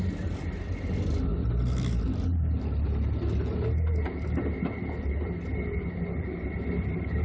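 Off-road truck's engine running loud and low as the rig drives slowly forward, the level swelling and dipping a little with the throttle, with a thin steady high whine alongside.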